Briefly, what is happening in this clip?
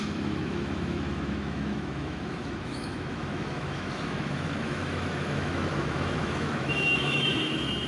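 Road traffic with a motor vehicle engine running steadily.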